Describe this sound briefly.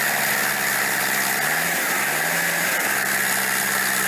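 Engine of a self-propelled pistachio shaker-catcher harvester running loud and steady.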